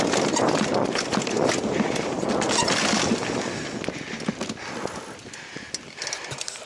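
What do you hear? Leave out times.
Mountain bike riding down a dirt and gravel trail, heard from a helmet camera: tyres crunching over the ground and the bike rattling, with frequent sharp knocks.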